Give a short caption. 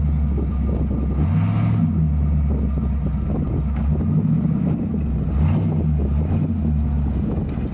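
1979 Jeep CJ7's engine running under changing throttle as it drives through loose dirt, revving up and easing off again and again.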